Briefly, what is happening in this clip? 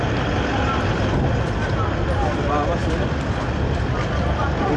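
SUV engines running close by, a steady low rumble under scattered voices.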